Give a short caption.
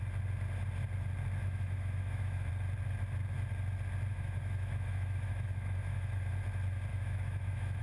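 Motorcycle cruising at a steady speed: a constant low engine drone under even wind and road noise, with no change in pitch or loudness.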